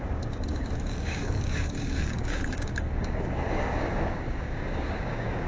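Fishing reel clicking in quick runs of sharp ticks during the first three seconds, over a steady low rumble of wind and sea.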